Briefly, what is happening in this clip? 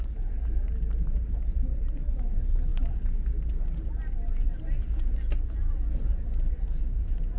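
Steady low rumble of a car creeping along at walking pace, with indistinct voices of people in the street around it.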